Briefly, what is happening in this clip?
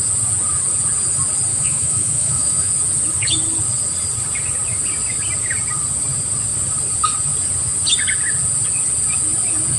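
Rural riverside ambience.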